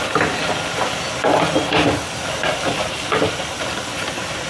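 Wooden spatula stirring wet cooking greens in a clay pot, a string of short scrapes and knocks against the pot's sides over a low sizzle.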